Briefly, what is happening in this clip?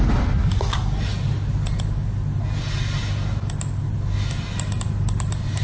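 Computer mouse clicking a few times while an item is picked from a drop-down list, over a steady low electrical hum.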